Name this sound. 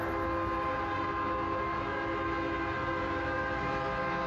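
truck horn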